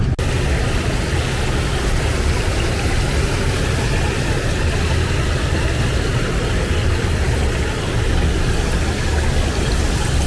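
Downtown street ambience: a steady low rumble of traffic, with a brief dropout just under half a second in.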